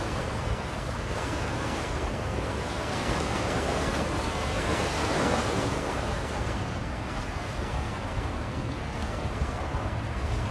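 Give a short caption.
Wind buffeting the microphone over water washing and lapping, with a steady low rumble beneath.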